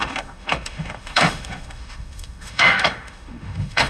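Folding RV entry steps being scissored and stowed: a few sharp metal clanks and knocks, the loudest a ringing clank about three seconds in.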